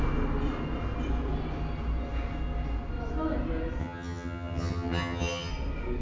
The sounds of a pleasant cafe.
MixPre 3 with 2 x Rode NT5s in a rucksack.